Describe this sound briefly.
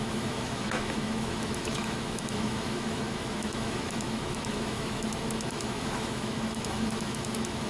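Steady low mechanical hum with a constant pitch.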